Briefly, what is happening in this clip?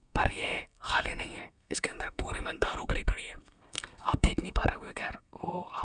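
A man whispering close to the microphone, with many soft sharp clicks among the words.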